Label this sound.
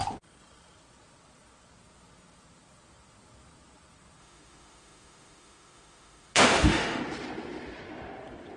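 rifle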